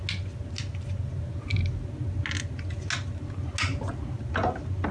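Scattered clicks and light knocks, about eight of them, as a 12 V sealed lead-acid battery is handled and set down into a hard plastic battery case; the loudest knock comes a little under four seconds in.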